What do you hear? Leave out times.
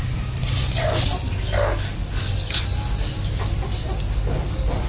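Knife scraping the scales off a large rohu fish: quick, irregular, crisp scraping strokes.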